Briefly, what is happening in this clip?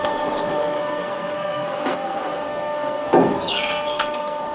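Trash compactor crushing plastic waste: a steady machine hum with scattered sharp cracks and snaps of plastic giving way.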